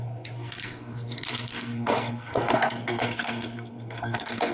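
Sharp plastic clicks and knocks from a JVC KD-G499 car stereo's detachable faceplate being handled and snapped back onto the head unit, with a cluster of clicks near the end as it latches.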